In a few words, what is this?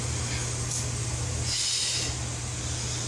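breathing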